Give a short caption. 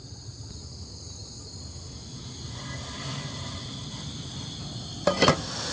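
Cooking on a portable gas canister stove.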